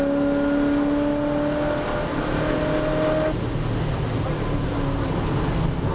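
V8 race car engine heard from inside the cockpit, pulling hard at high revs with its note climbing slowly as the car accelerates along the straight. About three and a half seconds in the steady note cuts off and gives way to a lower rumble as the driver lifts off and brakes for the corner.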